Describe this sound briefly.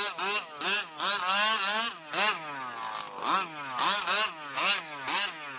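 A BZM micro 28.5cc two-stroke engine on a large-scale RC car, breathing through a BZM micro tuned exhaust pipe, revving hard.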